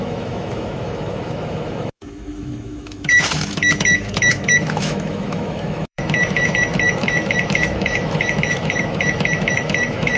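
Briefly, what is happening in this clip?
Microwave oven control panel beeping as the cooking time is set.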